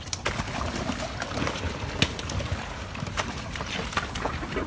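A pile of young crocodiles scrambling over one another, their claws and scaly bodies scraping and clattering on wet concrete, with many scattered sharp clicks and knocks.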